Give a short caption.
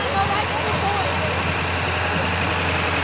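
A pickup truck towing a large trailer passes slowly with a steady low engine hum over crowd chatter.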